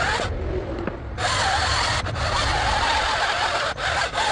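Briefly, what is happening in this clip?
Greenworks 82-volt battery chainsaw cutting through a log, its chain rasping and its motor whining and wavering under load.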